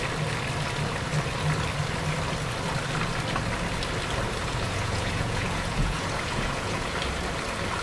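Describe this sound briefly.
Steady background hiss with a low hum that comes and goes and a few faint taps of brass being handled.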